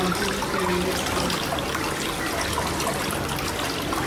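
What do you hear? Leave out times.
Water trickling and swirling steadily in a pedicure foot-spa basin.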